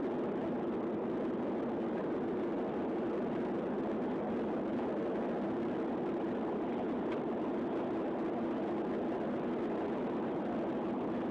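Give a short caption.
Steady, loud drone of engines and rushing air inside an airliner cabin in flight, with an even hum in the lower middle of the range.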